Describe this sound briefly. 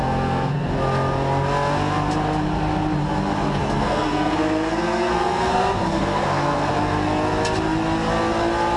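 Race car engine heard from inside the cockpit.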